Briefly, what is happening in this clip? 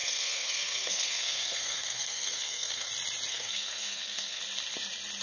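Hilsa fish heads sizzling as they fry in hot oil in a karahi.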